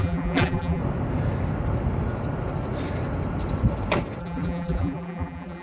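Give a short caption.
Person doing burpees and squats on concrete.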